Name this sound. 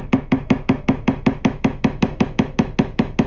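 hammer tapping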